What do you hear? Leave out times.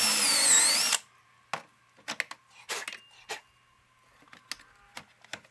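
Cordless drill boring pocket holes through a pocket-hole jig.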